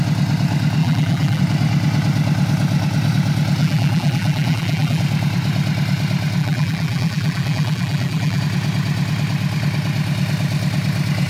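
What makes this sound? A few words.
motorcycle engine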